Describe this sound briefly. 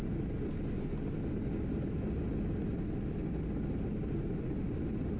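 Jet airliner's engines and airframe heard from inside the passenger cabin during takeoff: a loud, steady, deep noise that does not change.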